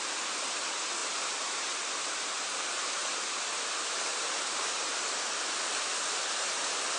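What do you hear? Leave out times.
Fast river current rushing over rocks in white water, a steady hiss that grows gradually louder.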